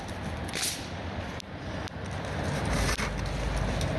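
Sheet-metal flashing being bent and pressed by hand against a metal duct, giving a few scattered sharp metallic clicks and taps, over a steady low rumble.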